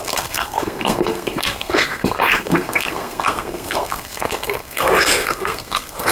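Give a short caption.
Close-miked biting and chewing of sticky sauce-coated chicken drumsticks.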